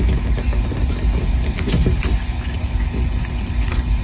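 A sheet of origami paper rustling faintly as fingers fold it over by a third and press along the crease, with a few light ticks of paper about two seconds in.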